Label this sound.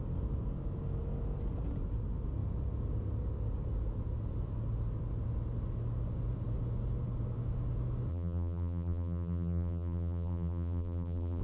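car engine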